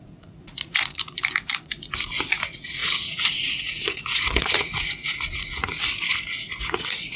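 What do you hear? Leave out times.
Close crinkling and rustling of clear plastic tape and paper stickers being handled, with many small ticks.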